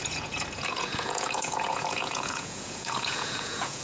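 Bottled ale being poured from a glass bottle into a glass. The pour splashes and fizzes, busiest from about a second in to the middle, and there are a couple of small clicks near the end.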